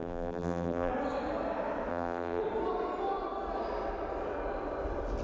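Futsal ball being kicked and bouncing on a sports-hall floor, with players' voices calling out, all echoing in the large hall.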